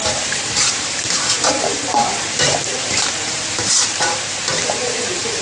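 Spatula stirring vegetables in a wok: a run of scrapes and clinks against the pan, one of them ringing briefly about two seconds in, over a steady sizzle.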